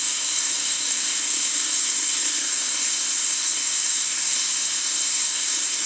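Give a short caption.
Power drill running steadily at full speed, a constant whine with several held tones, spinning the shaft of an X13 permanent-magnet blower motor that is working as a generator and lighting a bulb.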